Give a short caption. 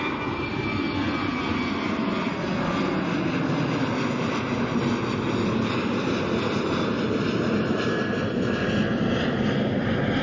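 Boeing 737-800 jet airliner's CFM56-7B turbofan engines at takeoff power.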